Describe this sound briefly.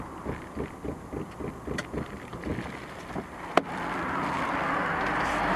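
Car interior noise heard from inside the cabin.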